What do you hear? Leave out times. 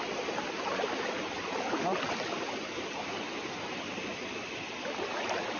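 Water sloshing and splashing with a steady trickling, as someone moves through the water. Small irregular splashes run throughout.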